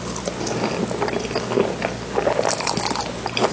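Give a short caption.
Close-up eating sounds: biting and chewing okonomiyaki and a rice ball (onigiri), with many irregular short clicks and wet mouth sounds.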